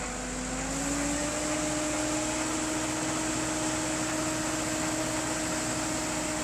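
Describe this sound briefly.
Massey Ferguson 385 tractor's diesel engine running steadily while its hydraulics tip a trolley loaded with earth.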